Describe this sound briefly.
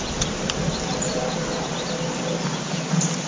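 Open-air background noise with scattered short, high bird chirps and a few faint clicks.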